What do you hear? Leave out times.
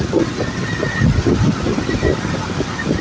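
Car driving at road speed, with an irregular low rumble of road and wind noise buffeting the microphone.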